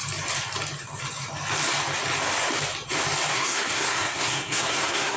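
Rustling and rubbing of a quilted faux-leather handbag being handled and held up close, getting louder about one and a half seconds in.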